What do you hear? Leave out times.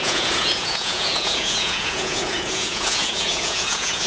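Steady outdoor garden ambience of light rain falling, with birds chirping over it and scattered small taps and rustles.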